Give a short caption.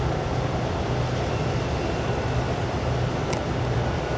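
Ferry diesel engines droning steadily, a low pulsing hum under a rushing noise.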